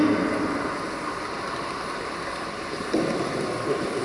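H0-scale model freight train running along the layout track with a steady running noise, with a brief louder sound right at the start and a single click about three seconds in.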